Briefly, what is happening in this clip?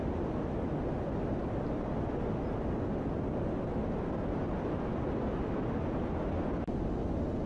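Steady wind rushing with a deep low rumble and no distinct gusts.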